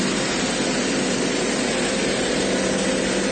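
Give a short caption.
iRobot Roomba e5 robot vacuum running: a steady whirring noise of its vacuum motor and brushes, with a constant low hum.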